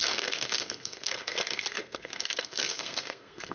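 Thin sticker-kit packaging crinkling and rustling as it is pulled open by hand, a dense run of crackles that dies away about three and a half seconds in.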